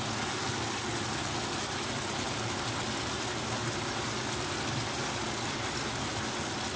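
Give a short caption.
Oyster sauce with tofu and quail eggs simmering in a wok over a gas flame: a steady bubbling, sizzling hiss.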